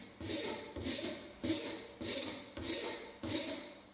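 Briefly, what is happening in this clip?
Hand file rasping across the edges of thin aluminium sheet pieces clamped in a bench vise.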